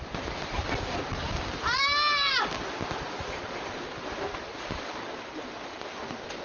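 A single shrill cry that rises and then falls in pitch, lasting under a second, about one and a half seconds in, over a steady wash of wind and surf.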